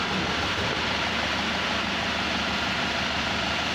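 Hitachi heat gun running: a steady whoosh of its fan blowing air, with a faint hum. A single sharp click near the end.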